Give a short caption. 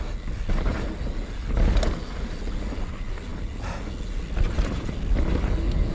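Mountain bike ridden fast down a dirt singletrack: wind rumbling on the microphone and tyres rolling on the dirt, with scattered clicks and knocks from the bike over bumps.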